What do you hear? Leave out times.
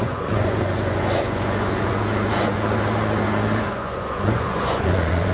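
Scania 164L 580's 16-litre V8 diesel with open exhaust pipes pulling through the gears, heard from inside the cab. Its steady note rises.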